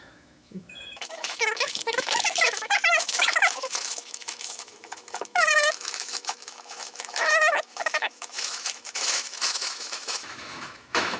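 Newspaper and painter's tape being handled while masking a plastic toy car body: paper crinkling and rustling, with several short, high squeaks that bend in pitch, the loudest about three seconds in.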